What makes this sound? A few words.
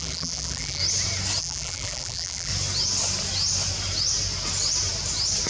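animal call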